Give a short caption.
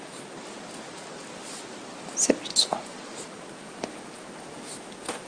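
Pen writing on paper.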